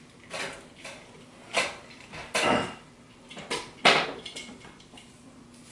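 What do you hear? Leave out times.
Plastic Christmas ornament balls clacking against each other as they are handled and hung on an artificial tree, with a faint rustle between; a handful of sharp clacks.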